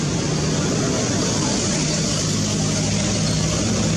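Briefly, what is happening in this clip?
A motor running steadily: an even low hum under loud, constant noise, with no break.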